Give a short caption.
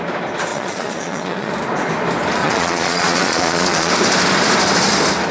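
Jelcz 120M city bus heard from inside while driving: its diesel engine running, mixed with road noise and interior rattles.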